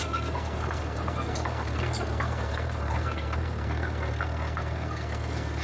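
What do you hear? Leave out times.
Kubota U55-4 mini excavator's diesel engine idling steadily, a low even hum, with scattered light crunches of footsteps on gravel.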